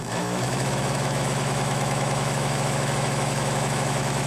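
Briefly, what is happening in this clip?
A click as the charger clamp goes on.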